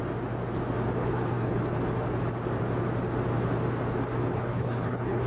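Steady low hum and hiss, with a few faint, light ticks of a screwdriver and screws being driven into the side mounting holes of a 3.5-inch hard drive.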